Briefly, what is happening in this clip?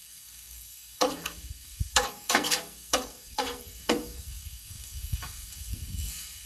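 Metal spatula scraping and clinking on the steel top of a Blackstone griddle while stirring a frying mix of shrimp, scallops, onion and mushroom, with a steady sizzle underneath as the mix gives up its water.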